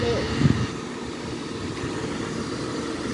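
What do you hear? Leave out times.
Continental Rail class 256 locomotive running close by: a steady low rumble.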